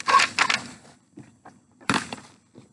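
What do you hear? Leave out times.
Footsteps on dry garden soil and the rustle and knock of a carried tub close to the microphone.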